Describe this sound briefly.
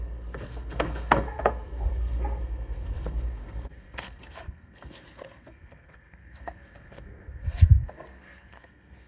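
Wooden tongue-and-groove boards knocking and clattering against each other as they are picked up from a pile and handled: a run of sharp, irregular wooden knocks.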